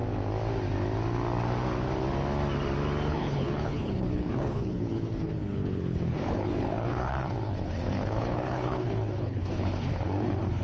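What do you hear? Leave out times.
Single-cylinder ATV engine revving up and down over and over on a rough dirt trail.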